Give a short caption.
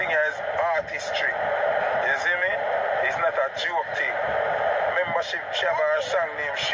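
A man talking without pause, his voice thin and radio-like with little low end.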